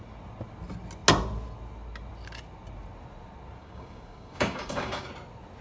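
Sharp clicks and knocks of a metal garlic press being handled and tapped, the loudest about a second in, followed by a short clatter of handling near the end.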